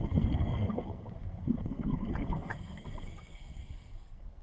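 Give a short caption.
Scuba diver breathing through a regulator underwater: a short hiss on each inhale.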